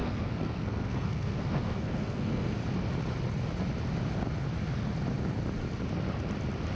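Small scooter engine running steadily while riding at speed, with wind rushing over the helmet-mounted microphone.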